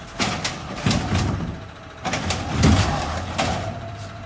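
Automated side-loader garbage truck lifting a trash cart with its hydraulic arm: the diesel engine runs under a steady whine, with a series of clanks and knocks from the arm and the cart.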